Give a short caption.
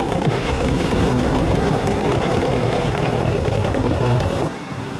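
A steady rushing roar of water bursting from a blasted dam.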